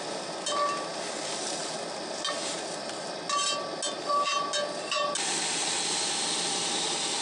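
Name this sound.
frying pan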